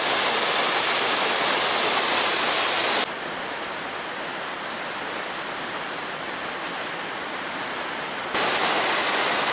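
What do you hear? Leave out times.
Steady rush of water falling down a partly frozen waterfall.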